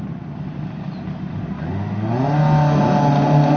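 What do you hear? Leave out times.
Hill-climb race car engine, a Citroën Saxo's four-cylinder, driven at full throttle.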